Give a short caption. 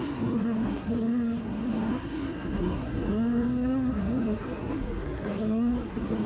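Two-stroke dirt bike engine being ridden off-road, revs rising and falling constantly with the throttle.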